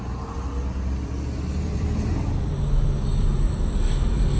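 Motorhome driving at highway speed, a steady low road and engine rumble heard from inside the cab, growing louder about three seconds in.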